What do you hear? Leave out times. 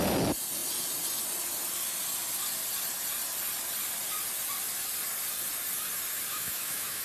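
Steam jet from an Optima CMF diesel steamer's hand gun blasting onto an air-conditioner coil: a loud spurt as it opens.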